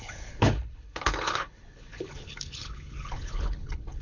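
A sharp knock about half a second in, then a short splashy rattle, as a tiger flathead is unhooked and dropped into a plastic esky. A steady low rumble runs underneath, with another low thump near the end.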